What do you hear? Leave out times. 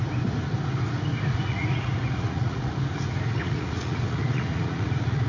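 A steady low hum, with faint short high chirps scattered over it.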